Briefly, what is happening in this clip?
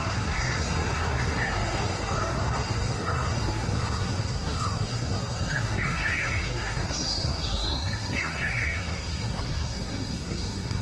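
Outdoor ambience.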